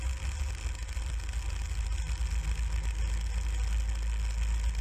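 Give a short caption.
Go-kart's small gasoline engine running while the kart drives over snow, its note slowly rising and falling with the throttle over a heavy low rumble.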